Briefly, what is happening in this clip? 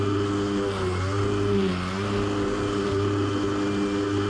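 Riding lawn mower's gas engine running steadily under load.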